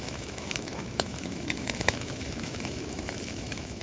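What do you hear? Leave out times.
Wood fire crackling: irregular sharp pops and snaps over a steady low rush of burning.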